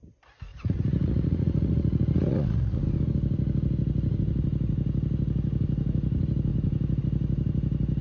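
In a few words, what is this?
motorcycle engine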